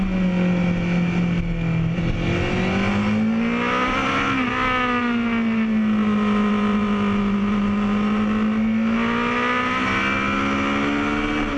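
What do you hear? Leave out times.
Honda CBR1000RR's inline-four engine at speed, the revs climbing under acceleration and sinking on the brakes several times, with sudden drops in pitch at gear changes, over a rush of wind.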